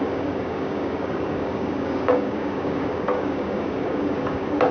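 A wooden spatula knocking lightly against the side of a stainless-steel saucepan while stirring thick salad dressing: three faint knocks, each with a brief metallic ring, against near silence.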